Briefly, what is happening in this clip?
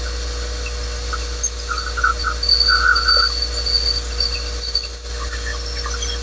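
A steady electrical hum.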